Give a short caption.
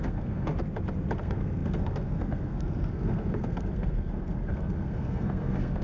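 Steady low rumble inside an Airbus A330 cabin beside its Rolls-Royce Trent engine, with many short irregular clicks and rattles over it.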